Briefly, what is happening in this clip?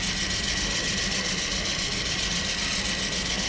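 Steady drone of a diesel locomotive engine running at an even pace, with a thin high whine held over a low hum and no change in speed.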